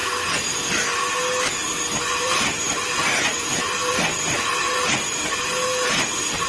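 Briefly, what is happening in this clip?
Einhell TE-VC 18/10 Li cordless wet and dry vacuum cleaner running at full power: a steady rush of air with a constant motor whine, loud but not really loud.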